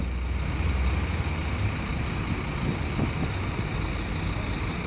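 A large engine idling steadily, with its energy sitting low and no sudden events.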